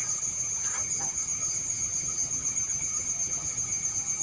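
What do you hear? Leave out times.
Crickets chirping at night: a faint, continuous high trill.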